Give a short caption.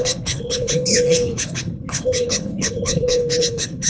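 Long-tailed shrike pecking dry feed pellets out of a plastic feed cup: a long run of sharp beak clicks and taps, coming in quick clusters.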